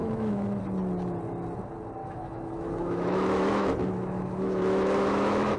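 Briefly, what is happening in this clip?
Ford Focus ST track car's engine, heard from inside the cabin while being driven hard. The revs climb in long pulls and fall away several times as it accelerates and slows for corners.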